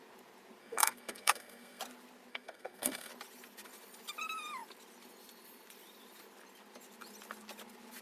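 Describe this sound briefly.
A few sharp clicks.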